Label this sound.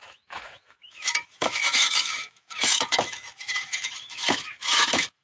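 bricks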